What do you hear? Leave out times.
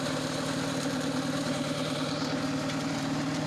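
A Rico RI6060 wood chipper's 6.5 hp engine runs steadily while small branches are fed into its hopper.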